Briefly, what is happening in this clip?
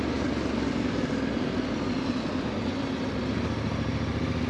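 Yamaha Ténéré 700's parallel-twin engine running as the motorcycle rides through city traffic, its pitch rising and falling with the throttle, over steady wind and road noise. A short wavering tone cuts in briefly late on.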